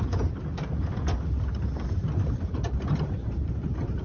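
Ford 4x4 pickup driving slowly over a rutted dirt track, heard from inside the cab. A steady low engine and tyre rumble runs under frequent irregular clicks and rattles as the truck jolts over the ruts.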